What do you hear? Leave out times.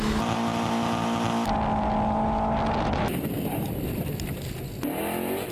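Car engine at high revs while drifting, with tyre noise.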